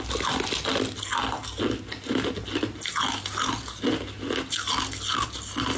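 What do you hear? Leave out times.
Hard ice being bitten and chewed close to the microphone.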